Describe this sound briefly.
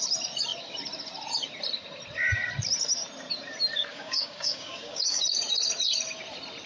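Small songbirds chirping.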